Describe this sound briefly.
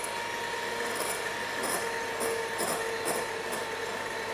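Electric hand mixer running steadily in a glass bowl, a constant motor whine.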